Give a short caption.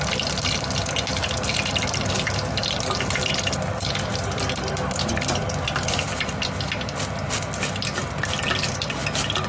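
Battered shrimp deep-frying in hot oil.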